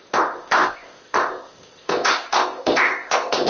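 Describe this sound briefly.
A small group of people doing a slow clap.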